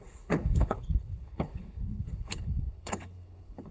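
Irregular knocks and clunks of scrap being moved and handled, about eight in all, over a low rumble.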